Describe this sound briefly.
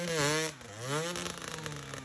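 Enduro motorcycle engine revving hard in repeated rising and falling bursts while the bike is stuck in deep mud and its rear wheel spins.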